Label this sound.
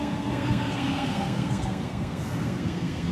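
electric train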